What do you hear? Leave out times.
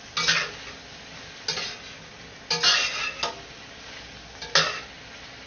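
Shrimp sautéing with onion and garlic, sizzling steadily in a stainless steel frying pan while a utensil stirs them.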